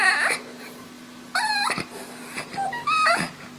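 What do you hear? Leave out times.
A small Chihuahua-type dog whining in a long string of short "talking" calls, each bending up and down in pitch.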